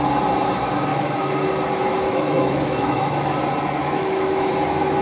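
Oreck upright vacuum cleaner running steadily on carpet, its motor holding an even, high-pitched whine.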